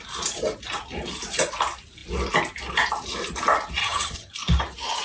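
A cougar eating raw moose meat: quiet, irregular wet smacks and clicks of chewing and tearing.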